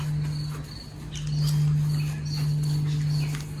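Outdoor ambience: a steady low hum with an insect chirping in a high, pulsing tone above it, and faint soft steps on grass.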